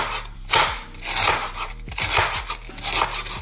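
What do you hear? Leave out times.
Kitchen knife shredding a head of green cabbage on a cutting board.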